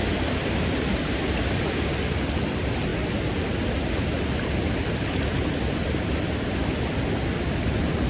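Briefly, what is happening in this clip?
Shallow creek water rushing over rocks and riffles: a steady wash of water noise.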